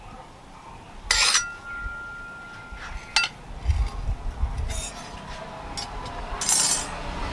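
Leaf-spring steel cleaver knocking against a thin steel rod on a stake anvil: a metallic clink with a ringing note about a second in, a sharp click about two seconds later, then fainter knocks and handling noise.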